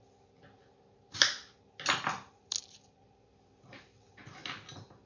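Knife cutting fruit on a plastic chopping board: several short separate cuts and knocks, with a sharp click about two and a half seconds in.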